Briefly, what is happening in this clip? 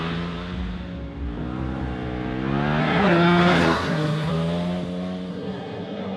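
Ducati Panigale V4's 90-degree V4 engine revving hard through the corners, its pitch climbing under acceleration and dropping back with each shift or pass, several times over.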